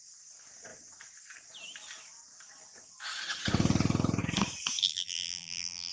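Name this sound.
insects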